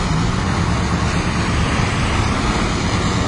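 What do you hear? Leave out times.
Street traffic.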